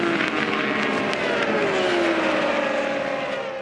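Racing superbike engines running at the circuit, one engine note sliding slowly down in pitch through the middle, fading away near the end.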